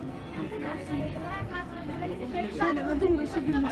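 Speech with chatter: several people talking at once.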